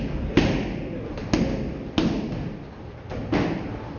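Punches and kicks landing on Muay Thai pads: about five sharp smacks, unevenly spaced, with a short ring of the room after each.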